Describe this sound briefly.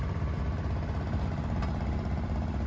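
Engines of road-paving machinery idling steadily, a low continuous drone.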